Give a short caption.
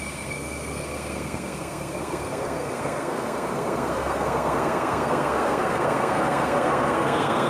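BLDC ceiling fan running, the faint airy whoosh of its spinning blades growing gradually louder.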